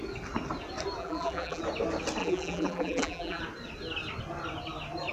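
Chickens calling: a hen's low clucks, joined from about halfway through by a rapid run of high, thin chick peeps.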